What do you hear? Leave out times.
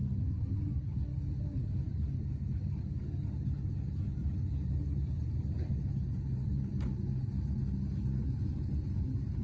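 A car's engine running with a steady low rumble as the car rolls slowly past at low speed.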